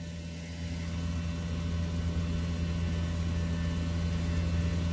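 Carrier Infinity variable-speed heat pump outdoor unit running in heating: a steady low hum from the inverter compressor, turning about 5,000 rpm, and the outdoor fan. The compressor is pumping normally.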